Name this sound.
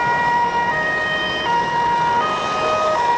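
siren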